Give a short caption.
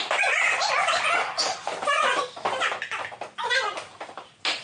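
Table-tennis ball clicking off paddles and the table in a quick rally, mixed with loud, high-pitched wordless shrieks and yells from the players.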